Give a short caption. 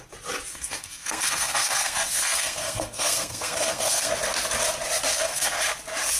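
Sheets of construction paper rustling and rubbing as they are handled and rolled into a tube, with a few sharp clicks of a stapler fastening the paper.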